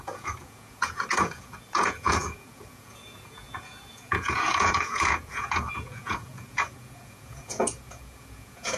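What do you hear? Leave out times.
Handling noise inside an opened induction cooktop being reassembled: irregular clicks, knocks and light rattles as the board, heatsink, wires and copper work coil are fitted back into the plastic base.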